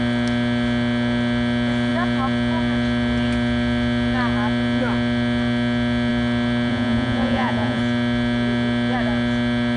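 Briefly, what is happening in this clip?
Steady electrical hum made of a stack of even tones, unchanging throughout and covering the outdoor sound; the uploader blames the bad audio on a broken generator. A few faint short sounds gliding in pitch come through now and then.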